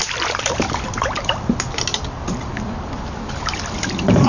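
Water dripping and trickling around a kayak, with a string of sharp clicks and snaps as mangrove branches are gripped and pulled; a louder dull thump near the end.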